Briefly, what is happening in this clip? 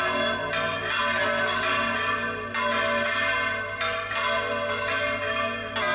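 Church tower bells being swung full circle in a volteo peal, striking again and again in an uneven rhythm, with the strokes overlapping in a continuous ringing.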